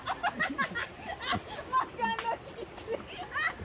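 Several people talking and calling out in short bursts over the steady rush of a shallow creek, with one sharp knock about halfway through.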